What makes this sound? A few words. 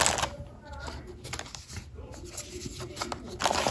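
plastic bag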